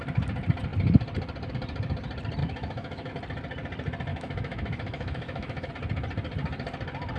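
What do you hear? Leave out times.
Small engine running steadily.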